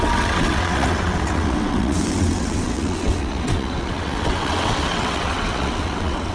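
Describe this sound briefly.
Class 158 and Class 153 diesel multiple units pulling away under power.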